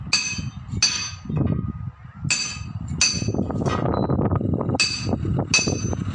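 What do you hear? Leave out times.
A hammer striking a steel tyre lever wedged between a truck tyre's bead and its steel rim: about fifteen sharp, ringing metal blows at uneven intervals, working the bead off the rim to remove the tyre.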